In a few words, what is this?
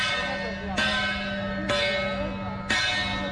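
gong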